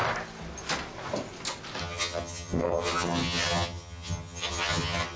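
A front door being unlocked with keys and opened, heard as a series of clicks, rattles and knocks, with a heavier thud about two and a half seconds in.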